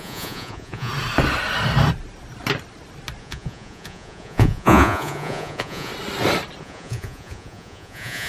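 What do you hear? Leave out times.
Irregular scraping and rubbing from the homemade glass lathe's wooden carriage and handwheel being handled on its aluminium rails.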